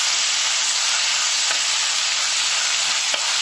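Sliced onion, tomato and coconut bits sizzling in hot oil in a clay pot as a spatula stirs them: a steady frying hiss with a few light scrapes of the spatula.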